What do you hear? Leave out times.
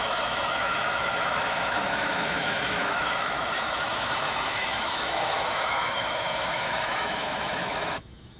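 Power sprayer's cleaning wand blasting water over an engine's valley and wiring harness: a steady spraying hiss with a low hum underneath.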